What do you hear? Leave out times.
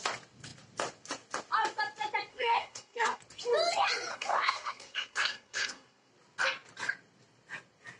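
Children's voices calling out in short bursts, mixed with many sharp slaps and knocks during the first two-thirds.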